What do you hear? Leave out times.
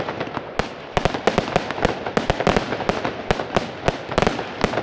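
Fireworks display.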